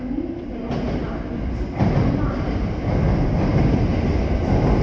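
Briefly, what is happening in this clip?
683-series electric limited-express train arriving at a platform.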